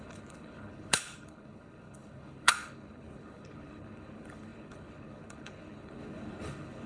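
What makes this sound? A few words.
toy car door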